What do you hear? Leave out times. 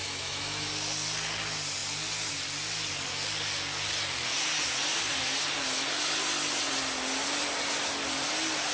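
Super stock pulling tractor's turbocharged diesel engine running flat out under load as it drags the weight-transfer sled. Its pitch wavers up and down with a high turbo whistle on top.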